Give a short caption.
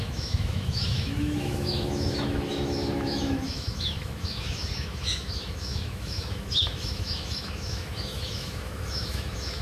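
Many birds chirping continuously in quick, high calls over a steady low rumble.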